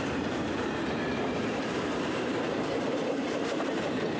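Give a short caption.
Double-stack intermodal container well cars rolling past: a loud, steady rumble of steel wheels on rail with clickety-clack over the joints, and a faint high wheel squeal drifting in and out.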